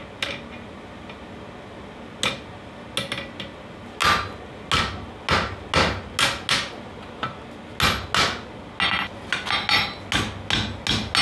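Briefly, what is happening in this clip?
Blacksmith's hand hammer striking red-hot steel on an anvil while shaping a hoe blade.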